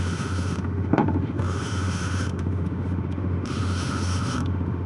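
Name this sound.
fishing reel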